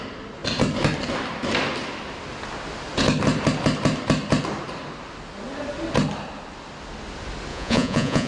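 Paintball markers firing in rapid bursts of sharp pops, several shots at a time. The longest bursts come near the middle and near the end, with a single shot in between.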